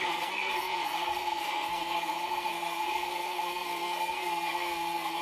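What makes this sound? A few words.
blender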